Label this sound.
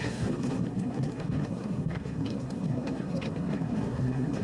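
vehicle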